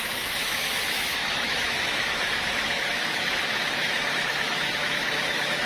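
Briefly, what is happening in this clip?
Band sawmill blade sawing lengthwise through a teak log: a steady, loud sawing noise.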